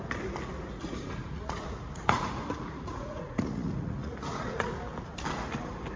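Badminton rally: sharp racket strikes on the shuttlecock, with players' shoes hitting the court in between. The loudest strike comes about halfway through.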